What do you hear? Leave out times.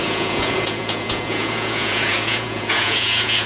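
Vacuum cleaner running steadily, its hose nozzle sucking rust dust off a steel griddle top. The rushing noise rises and falls as the nozzle is moved over the surface.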